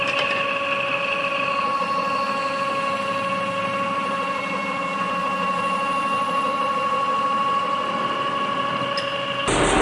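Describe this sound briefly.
Metal-spinning lathe turning a copper workpiece, with a steady whine of several held tones as a hand-held spinning tool is worked against the spinning metal.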